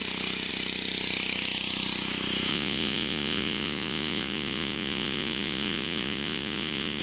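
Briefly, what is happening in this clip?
Electric angle grinder running with its disc pressed against a steel rail, grinding off the burr (the extra edge) on a railway point rail. Steady motor whine mixed with the hiss of the disc cutting metal.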